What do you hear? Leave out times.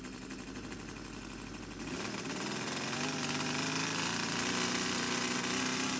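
HL VX-800 scale model V8 petrol engine, fed by a Walbro carburettor, running fast. The revs dip and pick up a few times as the throttle is worked.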